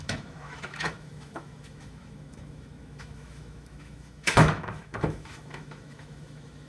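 A wooden door with a metal lever latch being worked: a few light knocks at first, then a loud clunk about four and a half seconds in and a second, smaller clunk just after, over a steady low hum.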